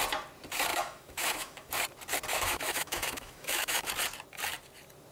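Raw zucchini being pushed over a mandoline slicer's blade into thin slices: faint repeated scraping strokes, roughly one or two a second, which stop about four and a half seconds in.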